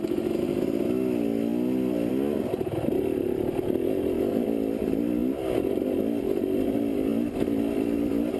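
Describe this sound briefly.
Yamaha dirt bike engine coming to life and being blipped.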